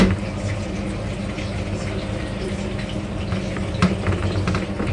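A metal spoon knocking against a metal baking tray a few times, once just after the start and again about four seconds in, over a steady low hum.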